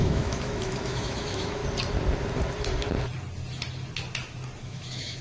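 Nigella seeds (kalo jira) sizzling in hot mustard oil in a kadai as a tempering, with scattered sharp pops over a low steady hiss that drops away about three seconds in.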